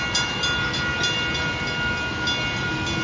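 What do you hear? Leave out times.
Commuter rail train moving away down the line.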